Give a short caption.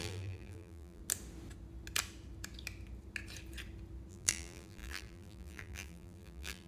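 Plastic unicorn-shaped slime container clicking and crackling as it is pried apart and handled, with scattered sharp taps.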